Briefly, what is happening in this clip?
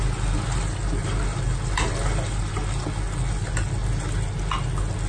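Spatula stirring a thick masala gravy in a nonstick frying pan, with a few light knocks and scrapes of the spatula against the pan.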